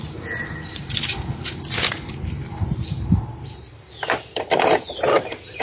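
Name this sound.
car tailgate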